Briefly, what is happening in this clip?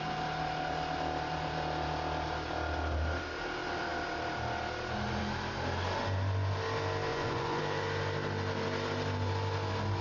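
Corded electric jigsaw cutting into the top of a barrel.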